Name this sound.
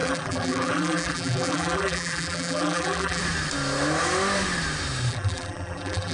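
race engine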